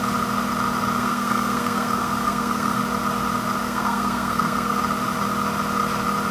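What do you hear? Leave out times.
Steady mechanical hum made of several fixed tones.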